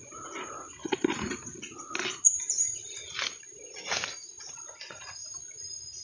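Soft clicks and rustles of hands handling freshly picked mushrooms in a plastic bucket and in dry leaf litter. About one and a half seconds in, a quick run of short, very high bird chirps sounds over the handling.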